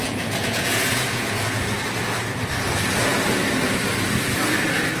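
Analog DC model steam tram locomotive and its wagons running along the layout track: a steady whirr and rumble of the small motor and wheels on the rails.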